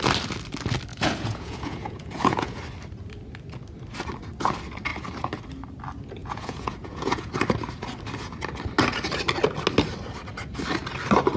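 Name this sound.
bubble wrap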